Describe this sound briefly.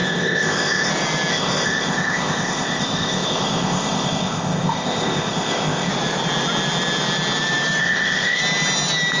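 E-flite UMX Turbo Timber RC plane's small electric motor and propeller whining steadily in flight.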